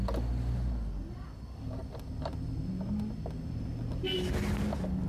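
A 10 mm wrench working the headlight-adjusting bolt on a scooter's front cowl, with a few light, sharp metal clicks. Under it runs the low hum of a vehicle engine, its pitch drifting up and down.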